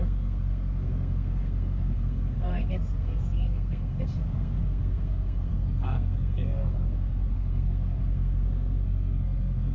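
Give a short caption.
Pickup truck's engine and drivetrain running steadily at low speed, a constant low rumble heard inside the cab. Brief, faint bits of voice come and go over it.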